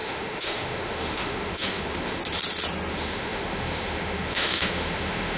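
Stick welder striking short arcs to tack the cut seams of a bent square hollow steel pipe: a string of brief bursts, about six, the longest near two and a half and four and a half seconds in.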